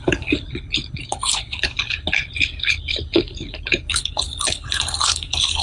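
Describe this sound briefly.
Close-miked chewing of a mouthful of cheese pizza: a dense, continuous run of small mouth clicks and smacks.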